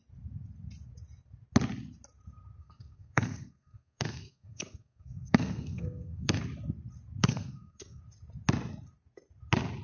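Basketball bouncing on a concrete court: about ten loud single bounces, roughly a second apart, as a player dribbles.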